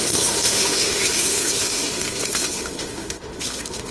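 Chicken broth poured in a steady stream from a carton into a steel Instant Pot inner pot over browned sausage and onions, splashing into the pot and growing quieter toward the end.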